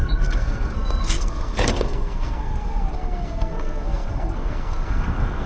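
A siren wailing in a slow rise and fall. It climbs at the start, sinks slowly over about four seconds, then climbs again near the end, over a steady low rumble. There is a single sharp knock a little over one and a half seconds in.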